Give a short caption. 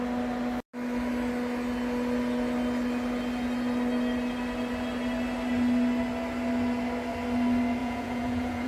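Slovenian Railways Siemens Desiro electric multiple unit pulling away: a steady electric hum with rising whines from its traction drive as it accelerates off, fading as it moves away.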